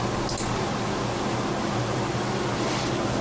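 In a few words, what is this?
clicks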